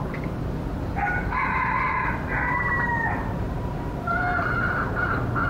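A rooster crowing once in the background, about a second in, the crow ending on a falling note; a shorter, fainter call follows near the end.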